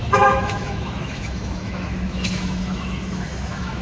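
A single short car-horn toot, about a quarter of a second long, near the start, over a steady low hum.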